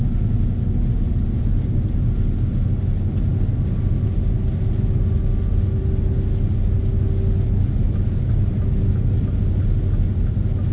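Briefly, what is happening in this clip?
Scania S520 V8 truck engine droning steadily inside the cab while driving with a 48-tonne load, with road noise underneath.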